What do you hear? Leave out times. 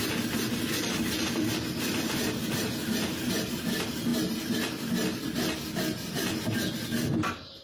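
A branch of firewood being cut with a hand saw: a few scattered knocks.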